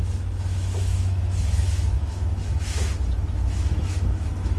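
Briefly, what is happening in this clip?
Felt-tip marker drawing on paper: irregular short hissy strokes, one after another, as lines are inked in. A steady low rumble runs underneath.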